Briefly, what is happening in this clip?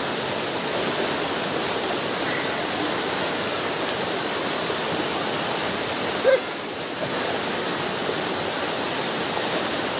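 Swift, shallow forest river rushing over rocks in a steady, even rush of water.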